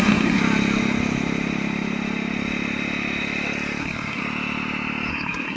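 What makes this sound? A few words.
vehicle engine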